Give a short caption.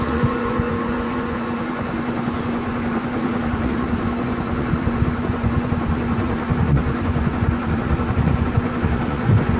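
Dayton 56-inch heavy-duty commercial ceiling fan (Leading Edge Hi-Tech II) running: a steady motor hum under an uneven low rumble of its blades' draft buffeting the microphone.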